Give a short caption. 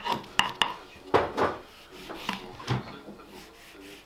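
Large kitchen knife slicing a lemon on a wooden cutting board, with a run of irregular sharp knocks of the blade against the board.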